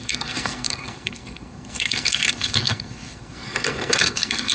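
Small clicks and clinks of Matchbox 1:64 die-cast toy cars being handled and set down on a table among others, in a few short flurries of taps.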